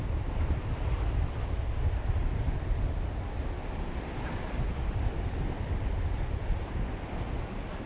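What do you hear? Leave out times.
Strong wind buffeting the microphone in a steady low rumble, over a continuous wash of waves.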